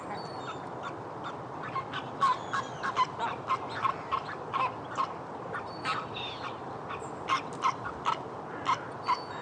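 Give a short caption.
A flock of Chilean flamingos calling: scattered groups of short honking calls.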